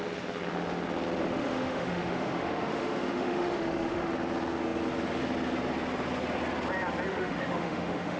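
Helicopter rotor and engine noise, a steady loud rush with a constant hum underneath, cutting off abruptly just before the end.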